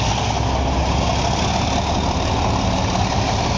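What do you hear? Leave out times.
Diesel train running with a steady engine note.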